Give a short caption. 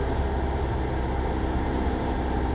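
Cessna 172 Skyhawk's engine and propeller droning steadily, heard inside the cabin in cruise flight.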